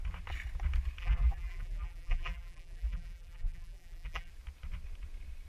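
Mountain bike rolling along a dirt trail: a low rumble of wind and ride vibration on the camera, with irregular clicks and rattles from the bike and the gravel, the loudest jolt about a second in.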